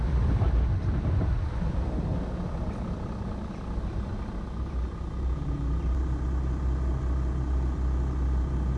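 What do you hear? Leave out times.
Volkswagen Amarok pickup's engine running at low speed on an off-road course, a steady low rumble with a couple of short knocks from the vehicle.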